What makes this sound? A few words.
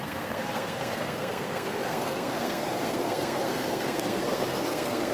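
rushing water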